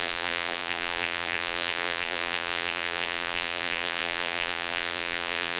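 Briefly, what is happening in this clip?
Audience applause.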